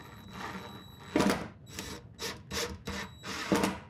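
DeWalt cordless impact driver driving screws through a steel bracket into a cabinet door. A steady motor whir gives way, about a second in, to a series of short, loud bursts as each screw is driven home.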